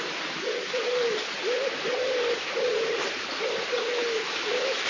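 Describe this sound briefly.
A pigeon cooing.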